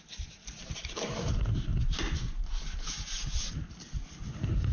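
A cardboard packing strip being worked off a mountain bike's coil rear shock: rustling and scraping cardboard with a few sharp knocks.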